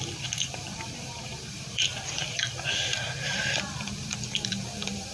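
Close-miked chewing of a mouthful of food: wet mouth clicks and smacks, with one sharp click about one and a half seconds in.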